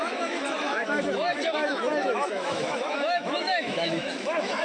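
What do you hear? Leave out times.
Many people talking at once: the steady chatter of a crowded flower market's buyers and sellers, with no single voice standing out.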